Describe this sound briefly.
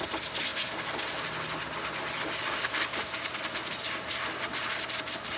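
Dog grooming blow dryer running through its hose: a steady rush of blown air over a faint motor hum, swelling and easing in loudness as it blows through a damp dog's coat.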